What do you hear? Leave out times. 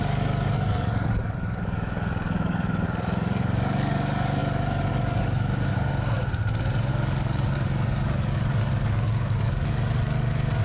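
Golden Horn 650X walk-behind cultivator's small engine running steadily under load as its rotor churns soil along the furrow.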